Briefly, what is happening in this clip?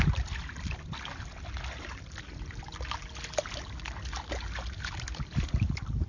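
Shallow muddy water splashing and sloshing in irregular bursts as a person wades barefoot and gropes through it by hand for fish, with a few dull low thumps.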